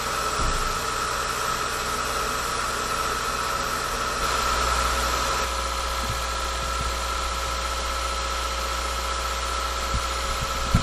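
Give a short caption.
2020 Subaru WRX's turbocharged flat-four engine idling steadily with a constant high whine over it, run with the radiator filler open so the freshly filled cooling system can burp out trapped air.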